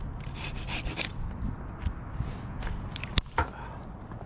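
Rubbing and scraping against the bark of a dawn redwood trunk as a climber shifts in the tree, with a cluster of sharp clicks a little past the middle.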